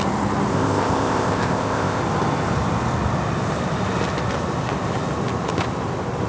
a vast Portuguese flag yanking in the strong wind. just by listening to the flapping sound one can imagine how heavy the flag is. tourist bus idling nearby. finally leaving, emptying some space for the flag to sound.